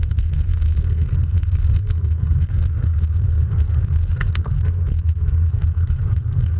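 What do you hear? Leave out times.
Wind buffeting a handlebar-mounted action camera's microphone on a road bike riding at speed: a steady, loud low rumble, with a few faint ticks now and then.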